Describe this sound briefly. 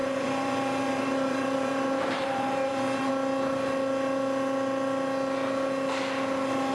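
Lumber stacker machinery running with a steady pitched whine and hum.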